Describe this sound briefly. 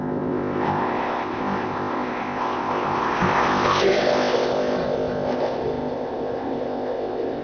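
Lamborghini Urus twin-turbo V8 through a Capristo cat-back exhaust, accelerating hard.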